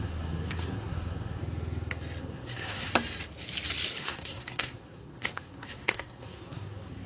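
Small tools and collar parts being picked up and set down on a tiled floor: scattered clicks and knocks, the loudest a little over two and a half seconds in and a quick run of them around four seconds, over a steady low hum.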